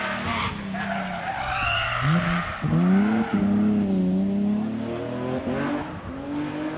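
BMW M3 E36 rally car's straight-six engine working hard through a corner, revs falling and then rising sharply twice as the driver gets back on the throttle, with a brief tyre squeal.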